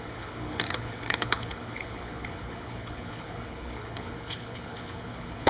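Cat eating dry kibble from a bowl: irregular sharp crunches and clicks, bunched about a second to a second in, with a single loudest crunch near the end.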